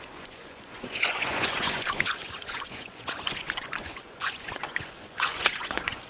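Water splashing and sloshing in irregular bursts, with a loud rush starting about a second in and another short splash about five and a half seconds in.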